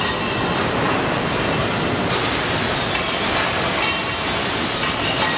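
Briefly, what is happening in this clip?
Steady din of factory machinery, with occasional light clinks of metal castings being handled.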